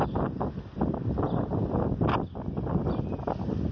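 Wind buffeting a handheld phone's microphone in irregular gusts, a low rumbling rush with one stronger gust about halfway through.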